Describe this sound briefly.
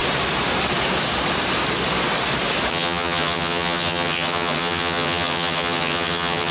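Steady rain falling, an even hiss.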